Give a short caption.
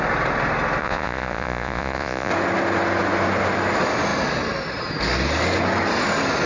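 A 1999 International 9900 semi tractor's diesel engine idling steadily.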